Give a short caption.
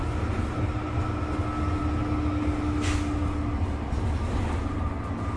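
Dennis Trident double-decker bus with a Cummins ISCe diesel and ZF gearbox under way, heard from inside the saloon: a steady heavy low drone with whining tones from the axle and driveline that drift up and down in pitch as the speed changes.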